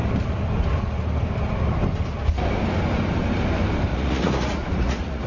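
Interior noise of a moving bus: engine and tyres running with a steady low rumble.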